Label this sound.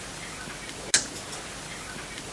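click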